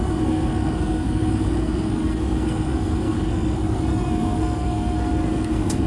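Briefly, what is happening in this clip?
Cabin noise of a Boeing 737 MAX 8 at a window seat beside its CFM LEAP-1B turbofan in flight: a steady loud rush of engine and airflow with a constant hum and a fainter tone that drifts slightly in pitch.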